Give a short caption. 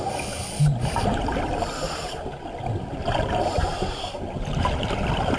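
Scuba diver breathing through a regulator underwater.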